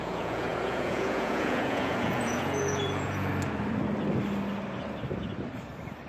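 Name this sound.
garbage truck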